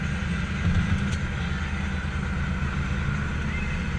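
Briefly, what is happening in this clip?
Tractor engine running steadily under way while towing a livestock trailer, heard from inside the cab.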